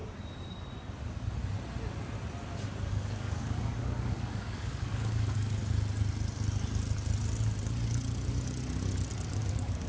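Street traffic: a motor vehicle's engine running with road and tyre hiss, growing louder about halfway through as it draws nearer.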